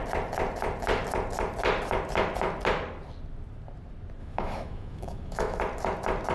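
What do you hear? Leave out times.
Kitchen knife chopping a red onion on a plastic cutting board.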